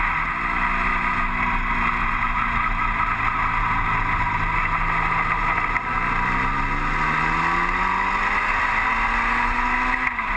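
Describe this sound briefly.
1960 Cooper T-52 Formula Junior's engine racing flat out, heard from the cockpit.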